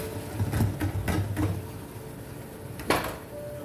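Moongre (radish seed pods) tipped from a plastic bowl into hot masala in an aluminium pressure cooker, with a few knocks of bowl and spatula against the pot. One sharper, louder knock comes about three seconds in.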